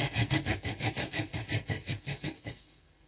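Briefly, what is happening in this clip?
Fine-toothed hand saw cutting through the monkey puzzle wood spigot that holds the vase to the lathe chuck, parting the vase off.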